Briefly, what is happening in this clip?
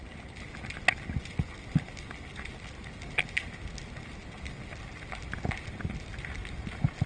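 Underwater ambience picked up through a camera housing.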